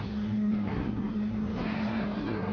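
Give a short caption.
Jet ski engine running at a steady high pitch at speed, with water splashing and slapping against the hull over the chop.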